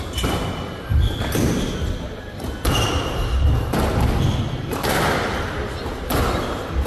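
Squash rally: the ball is struck hard by rackets and smacks the walls, about one sharp hit every second or two, with short high squeaks in between.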